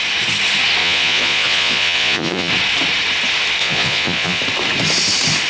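Steady hiss of steam from a standing steam train, with a clunk from the carriage door about halfway through and a few lighter knocks. Near the end the hiss briefly surges louder and brighter.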